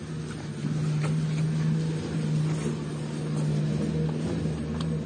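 A steady low drone, like a motor running, holds one pitch throughout. Over it come faint, scattered small clicks and chewing sounds of someone eating rice and curry by hand.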